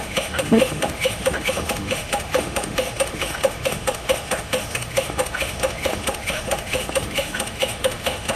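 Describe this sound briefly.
Small low-temperature-difference Stirling engine running, its crank, connecting rods and spinning flywheel making a quick, even mechanical ticking.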